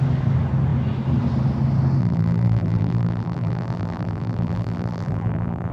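A steady low hum over a rumbling background noise, level throughout.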